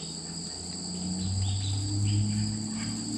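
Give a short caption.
A faint, steady chorus of crickets holding two high, unbroken tones.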